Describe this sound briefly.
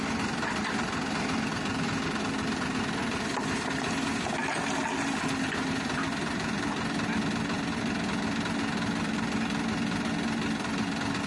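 Heavy diesel engines of a dump truck and an excavator running steadily.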